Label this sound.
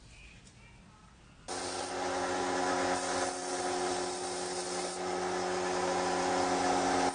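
belt sander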